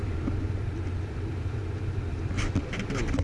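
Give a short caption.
Farm vehicle engine droning steadily, with light rattling clicks over it.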